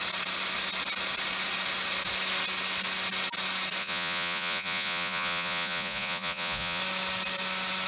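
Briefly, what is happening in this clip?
Desktop 3018 PRO CNC router running, its spindle whining steadily with a constant hum while the bit mills lettering into hard beech wood.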